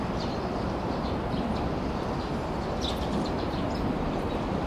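Steady outdoor background noise, a low rumble and hiss with no speech, with a few faint short high chirps now and then.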